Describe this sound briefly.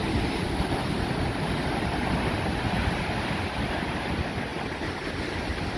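Ocean surf breaking and washing over sandstone rocks, a steady rushing of waves and foam.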